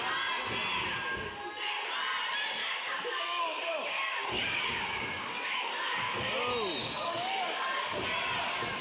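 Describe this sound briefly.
A basketball bouncing and being dribbled on a gym's hard floor, the bounces echoing in the hall, amid spectators' voices and shouts.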